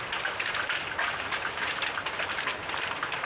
Parque das Nações, Lisboa, Portugal - Flags on the wind - Flags on the wind
Flapping flags on the wind. Recorded with a AT BP4025 stereo XY mic into a SD mixpre6.